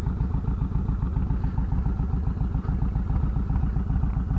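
Yamaha Road Star 1700's air-cooled V-twin engine running at low speed as the motorcycle rolls slowly, with a steady, low, even pulsing beat.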